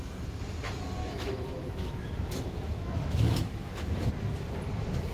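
Elevator car travelling, a steady low rumble with a few faint clicks.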